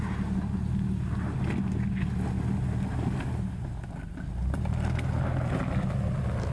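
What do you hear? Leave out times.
Jeep Wrangler engine running steadily at low revs as the Jeep crawls down a rocky trail, with scattered clicks and crunches of stones under the tyres.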